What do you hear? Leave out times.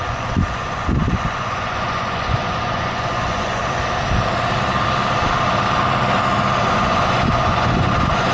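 Zetor tractor's diesel engine running steadily under load as it pulls a maize planter toward the listener, growing steadily louder as it approaches. A few short low thumps break in along the way.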